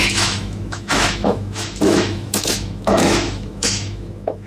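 Someone drinking from a plastic bottle: a series of short, separate gulps and crackles of the thin plastic, roughly one every half second, fairly quiet.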